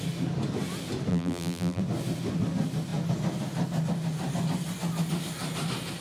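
A hand-pumped rail handcar rolls along the track, its wheels clicking on the rails, over a steady low hum.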